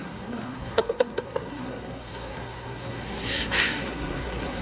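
Water running steadily, as from a tap into a container, with a few light knocks about a second in.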